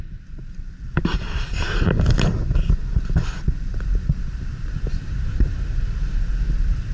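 Coach bus interior: a steady low engine and road rumble, with a brief hiss about a second in and scattered clicks and knocks through the rest.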